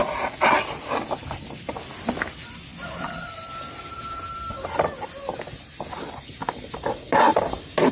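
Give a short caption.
Kitchen knife chopping peeled squash on a plastic cutting board.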